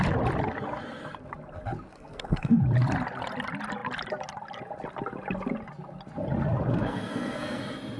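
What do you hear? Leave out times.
Water heard underwater: a steady bed of sloshing and gurgling.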